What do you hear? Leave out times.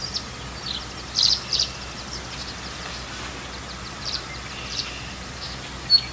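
Tree swallow twittering.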